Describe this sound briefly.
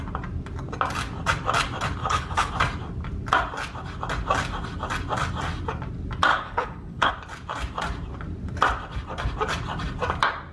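Chef's knife chopping celery on a wooden cutting board.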